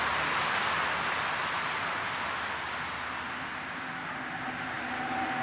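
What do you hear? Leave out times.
Steady rushing noise of motorway traffic, slowly swelling and easing as vehicles pass.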